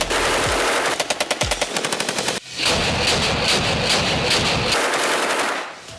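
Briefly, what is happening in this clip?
Sten submachine gun firing 9 mm rounds on full automatic.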